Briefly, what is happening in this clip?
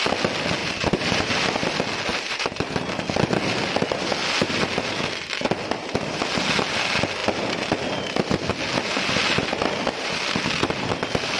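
Aerial fireworks display going off without a break: a dense run of rapid bangs and crackling shell bursts.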